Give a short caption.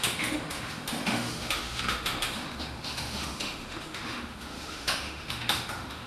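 Several cats eating wet food from stainless steel bowls: a continuous, irregular run of small wet chewing and lapping clicks, with light clinks of the metal bowls against their wire stands.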